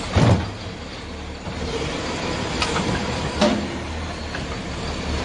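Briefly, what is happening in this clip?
Heil Python automated side-loader garbage truck running while its hydraulic arm lifts a cart, dumps it into the hopper and sets it back down. A steady low engine drone runs under a few sharp metal bangs.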